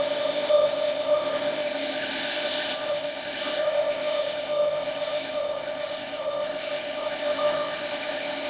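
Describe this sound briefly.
CNC router spindle running with a steady high whine as its bit carves a decorative relief into a wooden door panel, with the hiss of wood being cut over it.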